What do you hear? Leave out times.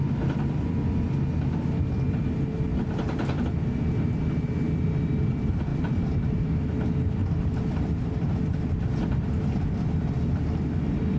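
Cabin noise of an Airbus A350-900 taxiing: a steady low rumble from its Rolls-Royce Trent XWB engines at taxi power and the rolling airframe.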